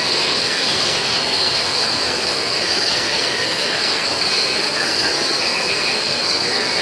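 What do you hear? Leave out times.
Tropical montane rainforest ambience: a steady high-pitched cicada drone with several different birds calling over it.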